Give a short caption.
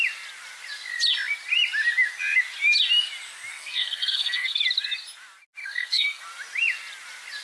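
Small birds chirping and calling in short, high notes.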